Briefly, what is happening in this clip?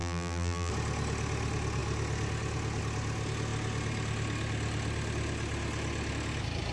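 JCB 3DX backhoe loader's diesel engine running steadily as the machine travels with a load of concrete blocks in its clamp attachment.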